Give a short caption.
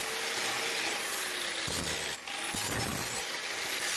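Angle grinder with an abrasive disc grinding the edge of a steel cleaver blade cut from a tractor disc-plough disc: the loud hiss and whine of the disc on steel.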